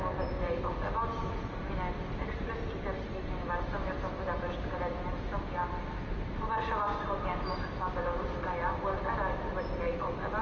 Railway Station, Katowice, Poland - (54) Train anouncements at the railway station
Train anouncements at the railway station.
binaural recording with Soundman OKM + ZoomH2n
sound posted by Katarzyna Trzeciak
województwo śląskie, Polska